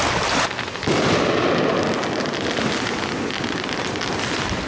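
Fireworks: a loud bang about a second in, followed by a long crackling tail of many small pops that slowly fades.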